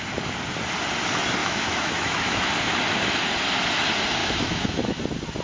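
Wind buffeting the microphone over the hiss of small sea waves breaking and washing up the sand, the wash swelling through the middle and easing near the end.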